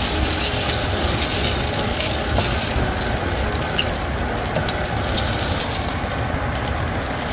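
Breaded fish nuggets shallow-frying in a pan of hot oil: a steady sizzle.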